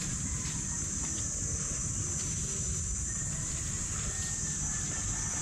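Steady high-pitched drone of insects, such as cicadas, over a constant low rumble. A faint drawn-out whistling tone comes in about halfway through and falls slightly near the end.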